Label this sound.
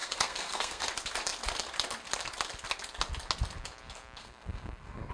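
applause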